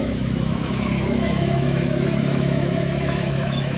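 A motor vehicle's engine passing by: a low hum that swells about two seconds in and then fades.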